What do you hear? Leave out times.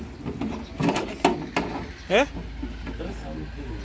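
A man's voice close to the microphone.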